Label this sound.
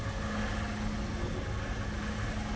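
shop machinery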